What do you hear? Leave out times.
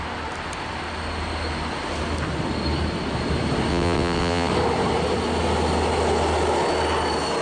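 A pair of locomotives passing close by at speed.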